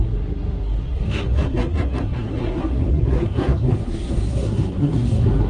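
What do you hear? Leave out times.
Automatic tunnel car wash heard from inside a car's cabin: a steady low noise of the wash machinery and water spraying over the glass.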